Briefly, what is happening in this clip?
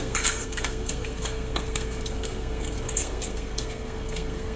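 Scattered clicks and clinks of steamed mud crab being cracked and picked apart at the table.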